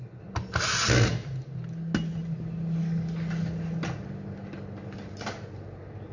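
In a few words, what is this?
cordless drill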